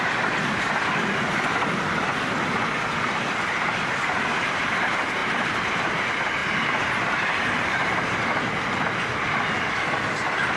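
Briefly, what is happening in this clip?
Container wagons of a long freight train rolling past, a steady, unbroken noise of steel wheels running on the rails.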